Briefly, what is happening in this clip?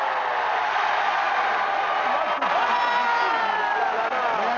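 Studio audience applauding and cheering, with shouts and whoops mixed into the clapping, at a steady level throughout: an applause-meter vote.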